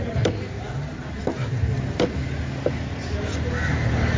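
Large curved fish knife chopping through a longfin trevally fillet into a wooden cutting board: five sharp chops at uneven intervals, about one a second, the fourth lighter than the rest.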